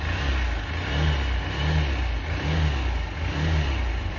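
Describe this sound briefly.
Honda CB Unicorn 160's 163 cc single-cylinder, air-cooled, carbureted engine running steadily and very smoothly, with a low exhaust note that swells gently now and then.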